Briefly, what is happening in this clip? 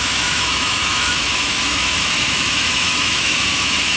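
Steady, unbroken machine noise of a power saw running, with no starts, stops or changes in pitch.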